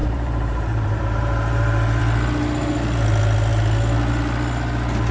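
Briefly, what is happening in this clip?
Doosan DH60 mini excavator's diesel engine running steadily while the bucket digs into soil.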